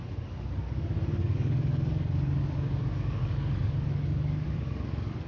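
A motor vehicle's engine passing by, growing louder for a couple of seconds and then fading.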